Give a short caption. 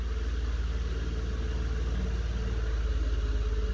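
Homemade ceiling fan, driven by a 24 V brushless photocopier motor run on 12 V, spinning fast after being turned up on its e-bike speed controller: a deep steady hum that grows gradually louder. The maker calls its sound at this speed alarming.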